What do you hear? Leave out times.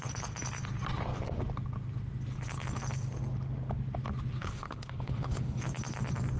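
Fabric pop-up play tent rustling and scraping in repeated bursts as a plush toy is jiggled against it, with scattered clicks. A steady low hum runs underneath.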